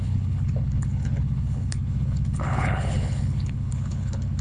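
Monk parakeets at the wire bars of their cage: scattered light clicks of beak on metal and a brief rasping sound about two and a half seconds in. A steady low hum runs underneath.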